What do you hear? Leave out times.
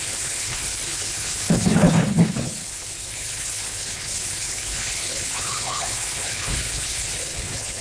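Marinade gravy sizzling in hot oil in a frying pan while a spatula stirs it.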